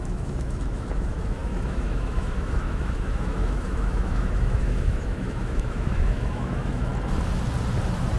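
Wind of a light snowstorm buffeting the microphone: a steady low rumble with a hiss above it, slowly growing louder.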